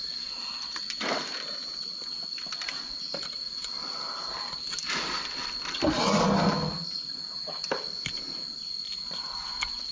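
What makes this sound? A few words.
elephant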